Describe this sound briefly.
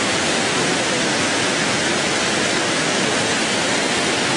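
Probiy waterfall on the Prut River pouring over rock ledges into a pool: a loud, steady roar of falling water.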